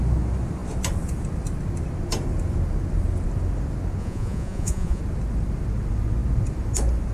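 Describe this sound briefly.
Scattered small metal clicks and taps as brake cables are hooked into the round metal plate of a surrey bike's brake-lever mechanism.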